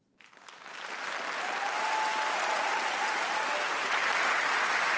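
Audience applause in a large hall, starting after a brief silence and swelling, then growing louder about four seconds in.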